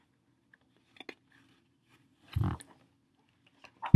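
Handling of a hardcover picture book: a few faint clicks, a short rustle, then a page being turned near the end with a quick swish and flap of paper.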